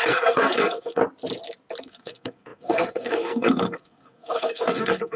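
Paracord being stitched through a woven cobra-knot collar with a metal lacing needle: the cord rustles and scrapes as it is pulled through, with light metallic clinks, in three spells.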